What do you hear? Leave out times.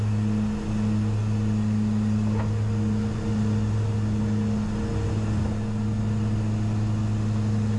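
Cockpit drone of a BAe Jetstream 32's twin Garrett TPE331 turboprops and propellers in flight on approach to land: a loud, steady, deep hum with a slow wavering in its pitch tones.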